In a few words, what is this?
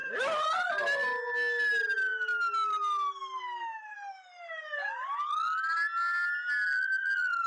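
siren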